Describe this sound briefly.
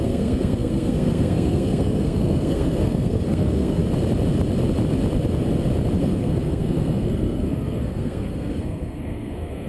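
Car driving at highway speed: steady road and wind noise.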